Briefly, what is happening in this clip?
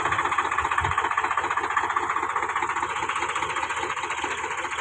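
Solis Yanmar 5015's three-cylinder diesel engine running steadily, with the tractor bogged in deep mud.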